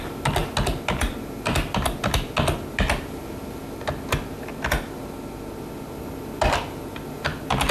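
Typing on a computer keyboard: quick runs of keystrokes as words are typed, with a pause of about a second and a half past the middle.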